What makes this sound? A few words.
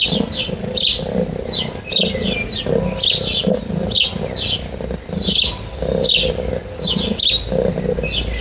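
bird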